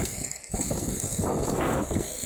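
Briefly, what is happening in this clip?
Comer 50 two-stroke racing go-kart engine running, its revs rising in several surges as the kart accelerates and falling back between them.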